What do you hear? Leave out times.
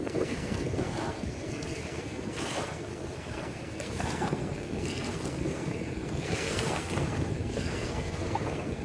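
Wind buffeting the microphone over small waves lapping at the shore, with scattered knocks and rustles as a small sailboat's mooring line is untied and the boat is handled and boarded.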